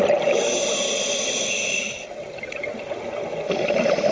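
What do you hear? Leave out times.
Scuba breathing through a regulator, heard underwater.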